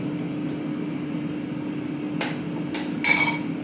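Kitchenware knocking: two sharp knocks, then a louder clink that rings briefly near the end, over a steady low hum.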